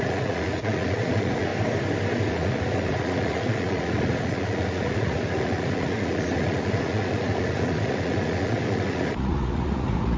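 Steady background noise, like a running fan or air conditioner, with an abrupt change in its tone near the end.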